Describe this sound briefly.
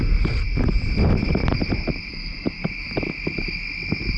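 Crickets chirping steadily in a pulsing high trill, with scattered knocks and clinks of tools and metal parts being handled on the engine.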